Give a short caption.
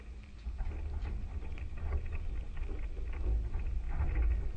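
Vibrations of a maypole and its tensioned guy wires, picked up by contact microphones.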